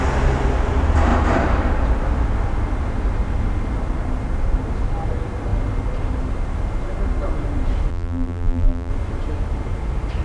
"Saturday afternoon without laughing students but with howling dog in the time of COVID19" Soundscape
Chapter XCIX of Ascolto il tuo cuore, città. I listen to your heart, city
Saturday, June 6th 2020. Fixed position on an internal terrace at San Salvario district Turin, eighty-eight days after (but day thirty-four of Phase II and day twenty-one of Phase IIB and day fifteen of Phase IIC) of emergency disposition due to the epidemic of COVID19.
Start at 4:43 p.m. end at 5:26 p.m. duration of recording 43’22”
Piemonte, Italia, 6 June 2020, ~17:00